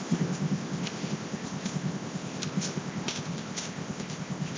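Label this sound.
canvas handling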